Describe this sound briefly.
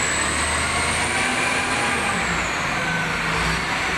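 A heavy vehicle engine running loudly.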